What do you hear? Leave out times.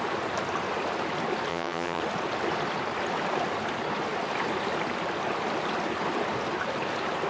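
Shallow mountain stream flowing fast over stones and rippling around rocks, a steady, even sound of running water.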